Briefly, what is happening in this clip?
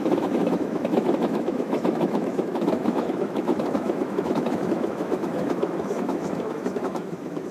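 Gauge 1 model trains running on the rails: a model steam locomotive passes right by.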